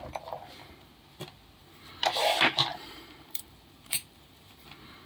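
Small metallic clicks and rattles from handling a small brass padlock and its steel lock picks: scattered light clicks, a short cluster of louder clicks about two and a half seconds in, and one sharp click about a second and a half later.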